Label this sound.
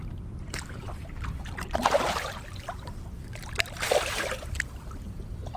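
water splashing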